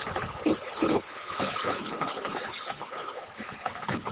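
Steady boat-at-sea noise on a small fishing boat's deck, with a faint constant hum, as a fisherman handles a freshly caught dorado and handline: two short knocks about a second in, then small scattered clicks.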